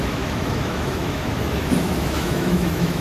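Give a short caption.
Steady low rumble of a large indoor concourse and moving walkway.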